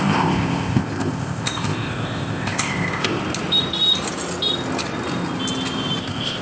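Road roller engine running amid street traffic for about a second, then street traffic noise with short high beeps and a few sharp clicks from the road-repair work.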